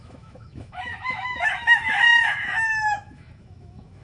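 A rooster crows once, a drawn-out call of about two seconds that starts about a second in and falls off at the end.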